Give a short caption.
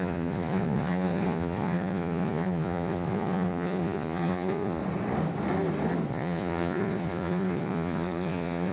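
Engines of several radio-controlled 3D aerobatic model aeroplanes flying together, their propeller pitch continually rising and falling as the throttles are worked through the manoeuvres, the tones overlapping.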